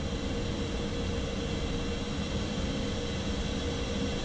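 Steady engine and airflow noise inside the cockpit of an Embraer Phenom 300E light jet climbing just after takeoff, its twin Pratt & Whitney Canada PW535E turbofans running. A low steady hum sits within the even rush.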